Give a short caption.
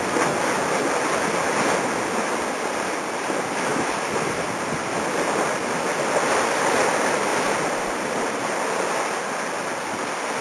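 Steady rush of water past the hulls of a Corsair trimaran sailing at speed, with wind buffeting the microphone.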